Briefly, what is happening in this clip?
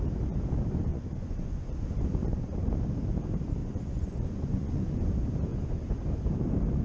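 Wind buffeting the microphone of an action camera on a paraglider in flight: a loud, uneven low rumble that swells and eases in gusts.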